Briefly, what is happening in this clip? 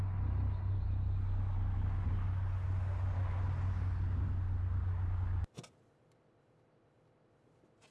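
Car driving noise heard inside the cabin, starting after a moment of silence.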